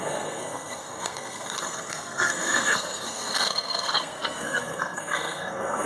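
Empty iron-ore gondola cars of a freight train rolling past on the rails, a steady wheel rumble with irregular sharp metallic clanks and knocks from the cars, the loudest about three and a half seconds in.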